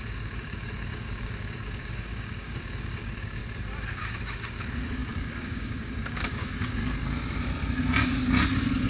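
ATV engine idling, then rising as the quad pulls forward from about halfway, with a few sharp knocks near the end.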